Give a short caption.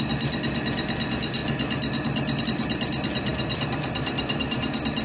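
Lathe fly cutting an aluminium casting: a tool bit held in the four-jaw chuck strikes the work on every revolution, giving a fast, steady rattle with some chatter in the cut.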